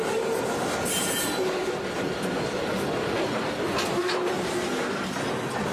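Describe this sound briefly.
Diesel freight train's air horn sounding two blasts.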